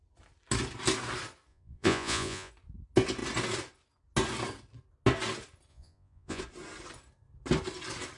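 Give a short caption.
Burnt debris being cleared out by hand: clattering and crashing of broken pieces being picked up and tossed, with some glassy, crockery-like knocks.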